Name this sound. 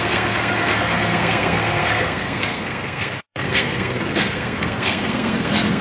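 truck engine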